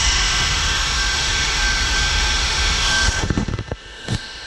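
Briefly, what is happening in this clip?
Electric heat gun blowing steadily, a loud fan rush with a high motor whine, as it shrinks heat-shrink tubing onto the shifter spring.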